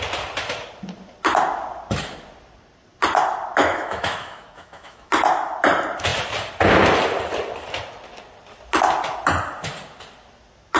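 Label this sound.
table tennis ball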